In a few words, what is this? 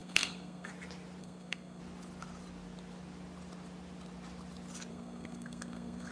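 Play-Doh tub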